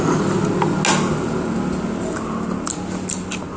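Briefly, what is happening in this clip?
Close-up eating of a mussel (kallummakkaya) snack: wet squishing and chewing.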